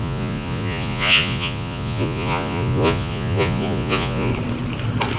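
Close-miked chewing of a soft, sticky frosted cinnamon roll, with a handful of sharp wet mouth clicks and smacks about a second apart.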